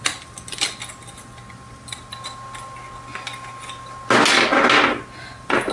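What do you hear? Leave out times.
Scattered clicks, taps and knocks of plastic blaster parts and metal rods being handled and fitted together.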